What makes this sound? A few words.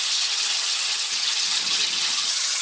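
frying pan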